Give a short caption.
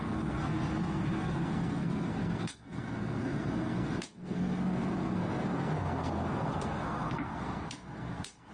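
Hand hammer striking a red-hot rebar fishing-spear head held in tongs on a steel anvil.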